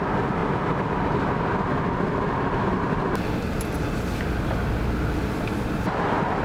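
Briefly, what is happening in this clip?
Steady road and wind noise inside a van's cabin while driving at speed.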